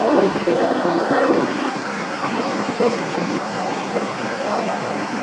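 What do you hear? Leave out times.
Jet noise of a Boeing 737-800 passing overhead.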